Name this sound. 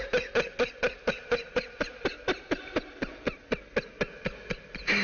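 laughter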